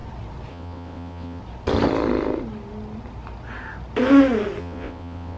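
Two drawn-out wordless groans from a person: one about one and a half seconds in, and a louder one about three and a half seconds in whose pitch bends up and then down.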